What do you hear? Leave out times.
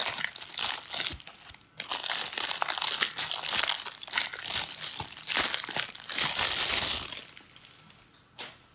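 Thin clear plastic bags crinkling and rustling as hands pull vinyl figures out of them.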